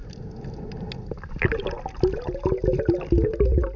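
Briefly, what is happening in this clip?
Water sloshing and gurgling in irregular swells, with scattered short clicks and knocks.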